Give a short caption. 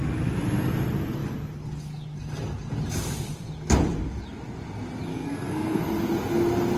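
Front-loader garbage truck with a Curotto-Can arm at work.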